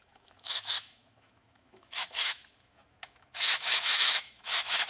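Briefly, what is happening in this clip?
Hand tools working on the belt tensioner of a BMW E36 M3's engine.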